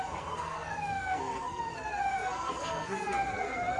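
Emergency vehicle siren wailing: a pitched tone that falls slowly in pitch, over and over about once a second, and begins to rise again near the end.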